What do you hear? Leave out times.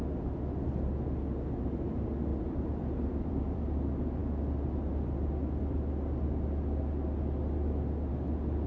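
Steady, unbroken low engine drone of a vehicle.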